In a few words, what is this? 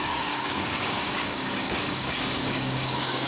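steam locomotive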